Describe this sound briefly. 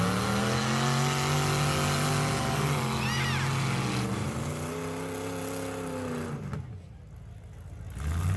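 Full-size demolition derby cars' engines revving hard over and over, the pitch climbing and falling as the cars accelerate, back up and go again.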